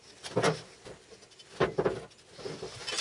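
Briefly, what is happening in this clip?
Steel parts handled on a metal workbench: scattered clicks and knocks.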